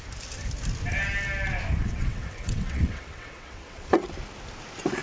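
A farm animal bleats once, for under a second, about half a second in, over a low rumble. Two sharp clicks follow later.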